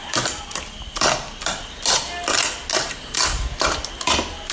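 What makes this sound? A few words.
spoon and bowl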